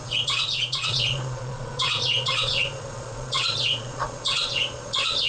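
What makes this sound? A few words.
beeping tone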